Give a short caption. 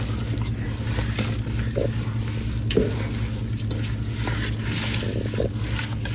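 Gloved hand tossing raw chicken tenders in dry seasoning in a stainless steel bowl: soft, wet squishing and rustling.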